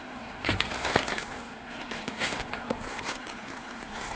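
Unpacking rustle: a cardboard divider sheet and plastic bags being handled inside a shipping box, with scraping and crinkling, loudest about half a second in, over a faint steady hum.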